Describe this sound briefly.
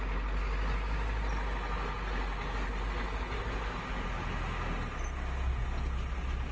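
Terex TLB 740S backhoe loader's diesel engine idling, heard from inside its cab.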